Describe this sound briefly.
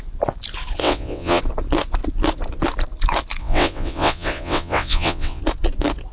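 Close-miked eating sounds: a person biting into crisp yellow food slices and chewing them, with many sharp crunches in quick succession.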